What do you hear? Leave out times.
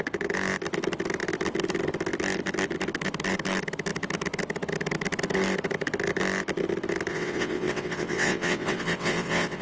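Small desktop laser engraver's stepper motors buzzing with a dense rapid clicking as the laser head scans back and forth, engraving a picture into a PVC card.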